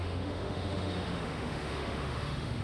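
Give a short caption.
Steady noise of slow, heavy road traffic.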